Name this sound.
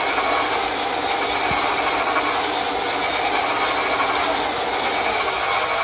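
radar alarm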